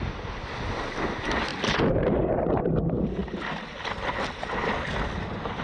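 Surf whitewater rushing and splashing around a surfboard, with wind buffeting a board-mounted camera's microphone. About one and a half seconds in, water washes over the microphone and muffles the sound for about a second; later come short splashes as the surfer paddles.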